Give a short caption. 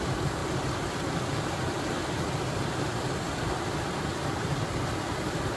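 Small forest waterfall running full and splashing into a shallow pool: a steady, even rush of water.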